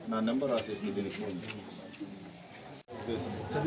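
People talking in a street crowd. The voices break off abruptly about three seconds in at an edit, and talk starts again right after.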